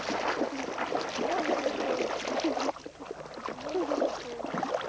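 Water splashing and lapping as a swimming dog paddles up alongside a small boat, with a brief lull about three seconds in.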